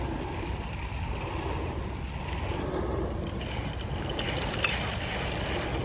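Insects trilling steadily in one high, thin tone over faint low background noise; the trill fades about two-thirds of the way through, and a few light clicks come near the end.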